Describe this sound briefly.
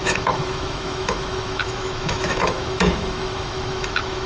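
Small screwdriver clicking and tapping against the screen frame of a resin printer: scattered light ticks.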